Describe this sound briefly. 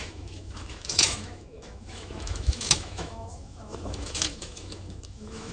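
Clear plastic clothes hangers with metal hooks sliding and clicking along a chrome clothing rack as garments are pushed aside one at a time, in irregular clusters of clicks and scrapes.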